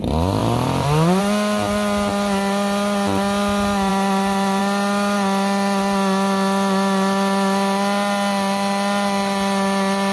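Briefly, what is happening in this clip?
Echo CS-620P two-stroke chainsaw running at high steady revs, cutting wood.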